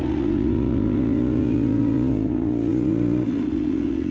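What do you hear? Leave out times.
Single-cylinder four-stroke Honda GX270 go-kart engine running under way.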